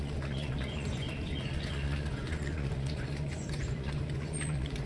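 Small birds chirping, with a quick run of high chirps about half a second in, over scattered dripping of rain after a shower and a steady low rumble of a distant freight train.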